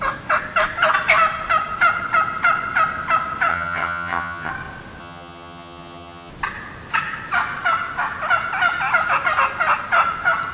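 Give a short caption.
Turkey calling.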